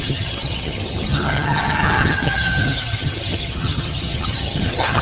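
A rooster crowing once: one drawn-out call of about two seconds, starting about a second in, over a low rumble.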